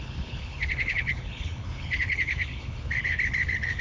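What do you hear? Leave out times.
Songbirds singing and chirping.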